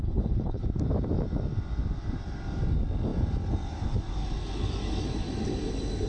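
Edinburgh Trams CAF Urbos 3 tram passing close by: a steady rumble of the wheels on the rails, with a faint electric whine from the drive coming in about one and a half seconds in.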